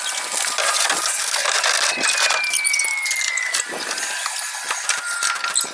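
Dense clatter of rapid clicks, taps and knocks from shed roof framing and sheathing work, nail-gun and hammer strikes on wood, with a thin falling whine near the middle.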